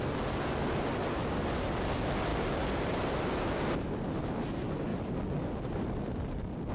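Steady rushing wind and road noise from a moving car, with a low rumble and wind buffeting the microphone. About four seconds in, the upper hiss drops away abruptly, leaving a duller rumble.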